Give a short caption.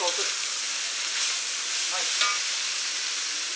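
Korean potato glass noodles and vegetables sizzling steadily in a wok.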